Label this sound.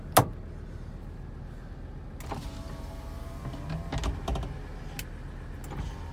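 power window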